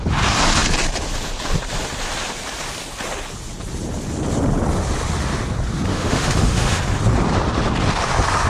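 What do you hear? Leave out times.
Wind buffeting a body-worn camera's microphone during a fast downhill run on a ski slope, a steady low rumble with the hiss of edges scraping packed snow.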